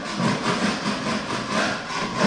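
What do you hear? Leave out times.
A wide drywall knife scraping against a wall in repeated strokes.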